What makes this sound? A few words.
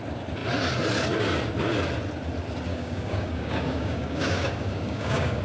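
race car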